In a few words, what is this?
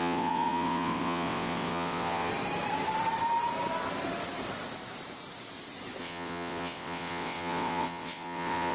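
electric train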